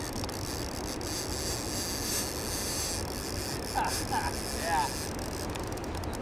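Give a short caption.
Steady rushing noise of turbulent water churning below a river dam.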